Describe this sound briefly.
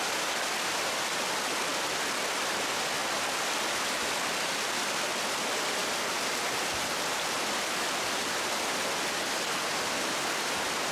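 Water rushing steadily over a wooden weir step, a loud, even whitewater sound with no let-up.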